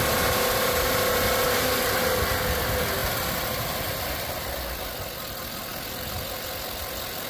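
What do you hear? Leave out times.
GM 6.0-litre gasoline V8 running on an engine demonstration.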